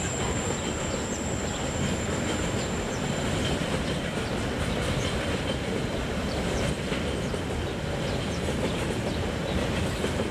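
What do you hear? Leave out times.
Freight train wagons rolling past with a steady, loud running noise.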